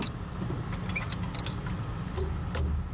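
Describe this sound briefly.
Truck engine idling steadily, with repeated metallic clinks, clanks and jangles of tow chains, hooks and trailer door lock bars being handled.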